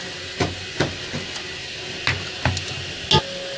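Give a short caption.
Metal skimmer ladle knocking and scraping against a large metal cooking pot while stirring greens: a handful of irregular clinks.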